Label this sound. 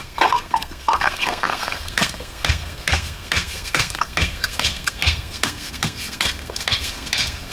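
knocking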